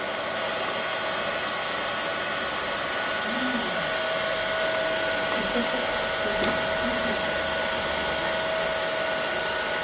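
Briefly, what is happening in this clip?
Steady fan whir from the running wide-format inkjet printer, with a faint steady whine riding on it.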